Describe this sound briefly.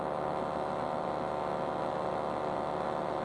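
Powered paraglider's paramotor engine running steadily in flight, a dense, even drone.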